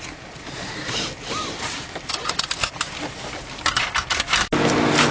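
Rustling and a series of small clicks as a car seatbelt is pulled across and buckled. After an abrupt cut near the end, a very loud pitched whoop rises, holds and falls over a steady low chord.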